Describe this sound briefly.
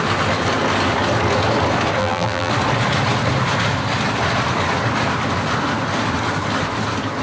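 Model train running on the layout's track.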